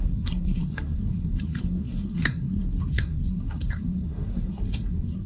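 A person chewing fried chicken with the mouth closed: faint, irregularly spaced mouth clicks.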